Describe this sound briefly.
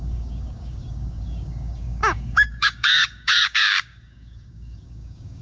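Chinese francolin calling loudly: one or two quick rising notes.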